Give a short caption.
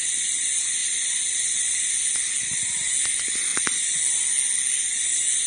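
Night insects chirring steadily outdoors, a continuous high-pitched hiss in several layers.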